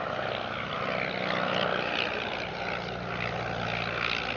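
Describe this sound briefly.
De Havilland DH60X Moth biplane in flight, its 105 hp Cirrus Hermes II four-cylinder inline engine and propeller running with a steady note that swells gently in loudness as it passes.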